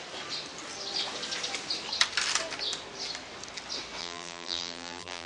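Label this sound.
birds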